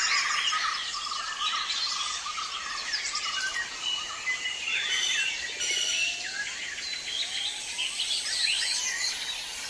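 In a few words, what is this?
bird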